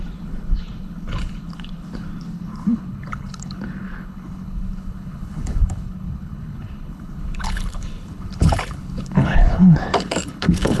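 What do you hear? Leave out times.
Handling noises in a plastic kayak while a small bass is landed.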